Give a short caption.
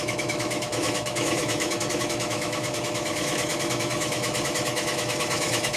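Wood lathe running with a steady motor hum while a bowl gouge cuts the outside of a spinning wet red alder bowl blank, the shavings hissing off the tool.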